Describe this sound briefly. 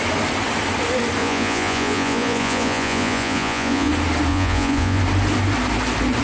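Heavy rain falling steadily on a street.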